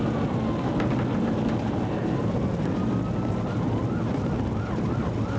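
Police car siren on a slow rise-and-fall wail, switching to a fast yelp of about two to three sweeps a second about three and a half seconds in, over loud engine and road noise of the moving cruiser.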